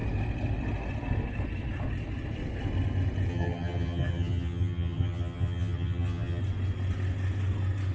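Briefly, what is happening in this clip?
Dongfeng diesel locomotive's engine running with a steady low drone as it hauls a container train slowly past.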